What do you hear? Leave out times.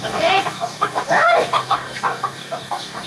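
White Leghorn chickens clucking.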